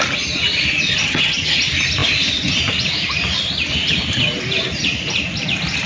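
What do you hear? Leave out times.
Shallow muddy water splashing and sloshing as hands and legs move through it and pull out water plants, with scattered sharp clicks.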